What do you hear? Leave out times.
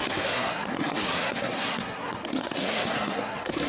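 Consumer aerial firework cakes firing rapidly.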